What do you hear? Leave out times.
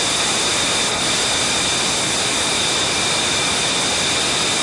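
F-35B Lightning II's F135 turbofan jet engine running steadily: a loud rush with a high whine.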